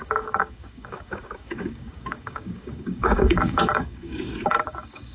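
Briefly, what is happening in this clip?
Pliers clinking and scraping on a drum brake's hold-down spring, cap and pin as they are pressed onto a brake shoe: irregular small metal clicks and rattles.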